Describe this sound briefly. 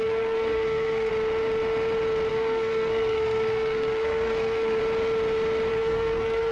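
The electric motor and propeller of an XUAV Skysurfer FPV plane running at steady throttle in flight, heard through the plane's onboard camera microphone: a loud, steady whine over a haze of air noise.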